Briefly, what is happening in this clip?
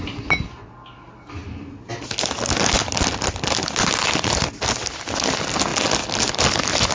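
Thin plastic mailer envelope being opened and handled: a few faint clicks.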